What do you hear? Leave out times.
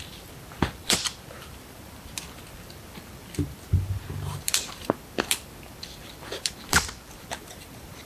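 Hand saw cutting through a wooden pole in three bouts of quick back-and-forth strokes.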